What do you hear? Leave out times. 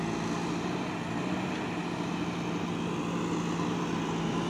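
JCB 3DX backhoe loader's diesel engine running steadily as the backhoe arm works.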